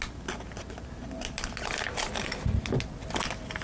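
Thin plastic Lego Minifigures blind-bag packet crinkling and tearing as it is cut with scissors and pulled open by hand. A few faint clicks come first, then a run of quick crinkles from about one and a half seconds in.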